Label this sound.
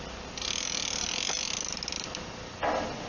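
fishing reel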